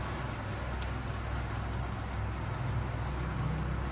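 Steady low hum under an even hiss, with a couple of faint clicks, one about half a second in and one near the end.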